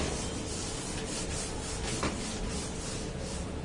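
Felt whiteboard eraser rubbed back and forth across a whiteboard, a rhythmic swishing of strokes, with a light knock at the start and another about two seconds in.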